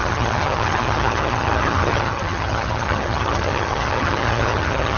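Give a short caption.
Shallow creek water rippling and trickling over stones in a steady rush.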